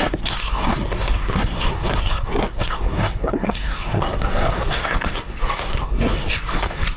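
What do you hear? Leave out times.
Frozen shaved ice being bitten and chewed, a dense, continuous run of crisp crunches.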